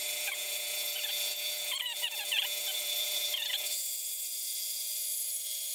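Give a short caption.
Band saw running with a steady whine while its blade cuts a small, thin workpiece; the hiss of the cut comes and goes several times as the piece is fed into the blade and backed out.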